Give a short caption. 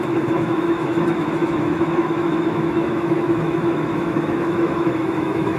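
Metal lathe turning a large gangsaw wheel ring, the cutting tool taking a steady cut with a constant hum and a faint high whine.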